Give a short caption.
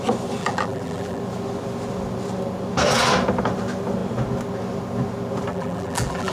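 Handling noise from a glass projector lamp, a cloth rag and a cardboard lamp box on a wooden tabletop: scattered light taps, knocks and rustles.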